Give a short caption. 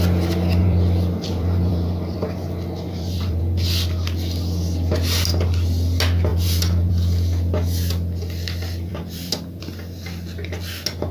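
Newspaper rustling and crackling as a wide glued strip is rolled by hand around a thick wooden stick into a paper tube, with many short crackles over a steady low hum.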